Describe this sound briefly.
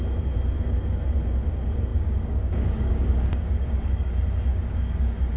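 Airliner cabin noise while taxiing: a steady low rumble from the engines and air system, with a faint steady high whine over it.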